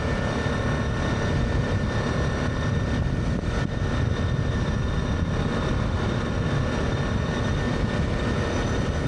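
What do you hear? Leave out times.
ATV engine running steadily while riding at speed.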